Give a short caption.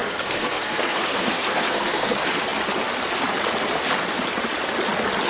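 Shallow river water rushing and splashing over rocks in a small rapid.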